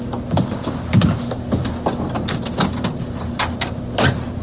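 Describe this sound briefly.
Scattered light clicks, knocks and rustles of things being handled and moved, irregularly spaced, over a steady low hum of room tone.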